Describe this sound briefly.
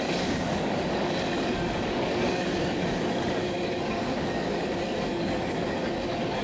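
Long coal train's hopper cars rolling past close by at steady speed: the steel wheels on the rails make a loud, unbroken rumble, with a few faint steady tones over it.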